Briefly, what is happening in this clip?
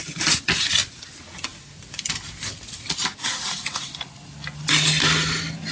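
A folded paper CD booklet is handled and folded up, rustling and crinkling in several bursts.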